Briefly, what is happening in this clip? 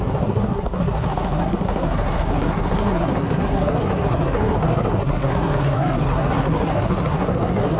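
Small helicopter running on the ground, its engine and rotor heard up close from a camera mounted on the airframe.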